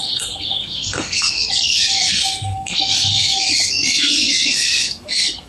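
Small birds chirping and twittering faintly in the background.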